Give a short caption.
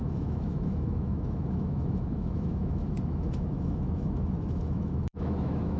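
Steady cabin noise of an Airbus A321-200 airliner in flight: the constant low roar of engines and airflow.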